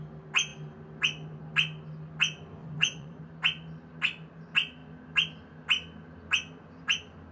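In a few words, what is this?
rosella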